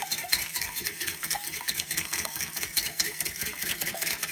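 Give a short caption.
Wire whisk beating a raw egg in a glazed bowl, its wires clicking and scraping against the bowl in rapid, steady strokes.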